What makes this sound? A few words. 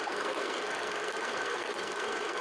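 film projector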